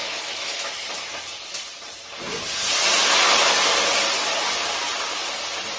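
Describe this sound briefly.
Fries dropped into hot cooking oil in a pot, sizzling.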